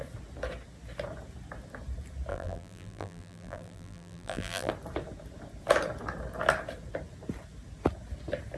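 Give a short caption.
Plastic balls rolling around the circular tracks of a tower-of-tracks cat toy as kittens bat at them.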